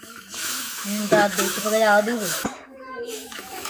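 Buffalo milk being poured from a steel bowl into a hot kadhai of fried masala, a hissing splash for about two seconds that stops with a sharp click. A voice is heard over it.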